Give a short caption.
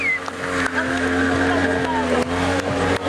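Motorcycle engines running at held revs during stunt wheelies, over crowd noise.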